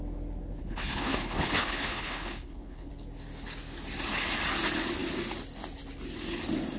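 Small plastic wheels of a kneel-on shark spinner board rolling and splashing through slush and puddles on wet concrete, a noisy hiss that comes in two main stretches with a short lull between.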